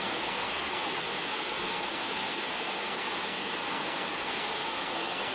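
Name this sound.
waterfall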